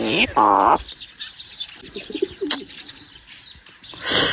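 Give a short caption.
Pet myna calling.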